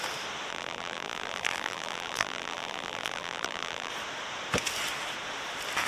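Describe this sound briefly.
Steady rushing of a river flowing over a stony bed, with a few scattered light clicks and knocks over it.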